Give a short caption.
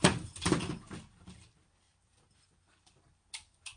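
A puppy playing with a toy ball.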